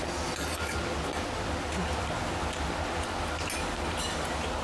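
Irregular light clicks and taps of a metal spoon against stainless steel bowls while eating.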